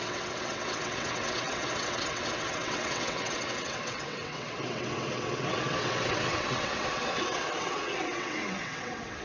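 Electric stand mixer switched on and running steadily, its wire whisk beating egg whites in a stainless steel bowl to stiff peaks.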